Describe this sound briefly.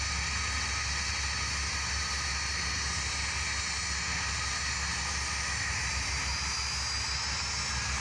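The four Lycoming ALF502 turbofan engines of a BAe 146-200 running at taxi power: a steady jet whine with several high tones over a broad rush.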